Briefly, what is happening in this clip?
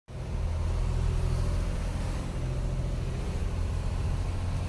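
Truck engine running with road noise, heard from inside the cab while driving; the engine note shifts up and down with speed.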